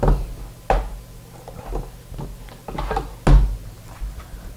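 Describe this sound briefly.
Trading cards in rigid plastic top loaders being handled and set down on a mat: scattered clicks and taps of plastic.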